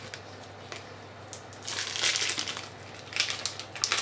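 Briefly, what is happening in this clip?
Plastic food packaging crinkling and rustling as a salmon fillet is snipped out of its bag with kitchen scissors and pulled free, in short bursts.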